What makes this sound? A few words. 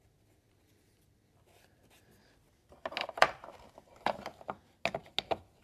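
track saw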